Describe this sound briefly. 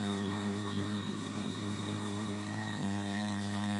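Small petrol engine of a Ching Yee CY80 mini power tiller running steadily at working speed while its rotary tines churn through grassy soil.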